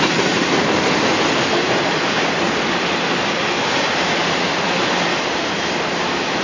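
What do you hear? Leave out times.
Mixed freight train of boxcars, tank cars and autoracks rolling past close by: a steady rumble and clatter of car wheels on the rails.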